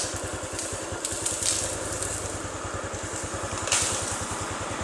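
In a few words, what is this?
vehicle engine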